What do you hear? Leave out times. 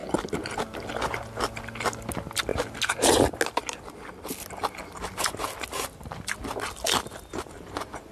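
Close eating sounds: a spoon scraping a container and crunchy bites and chewing of rice in ice water with green chili peppers and young radish kimchi, in frequent irregular clicks and crunches.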